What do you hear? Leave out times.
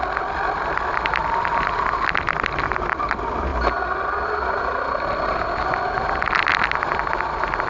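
A 1/10 scale RC monster truck's motor whines up in pitch several times as it accelerates.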